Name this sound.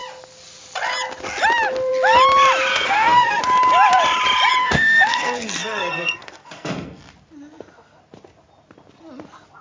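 chicken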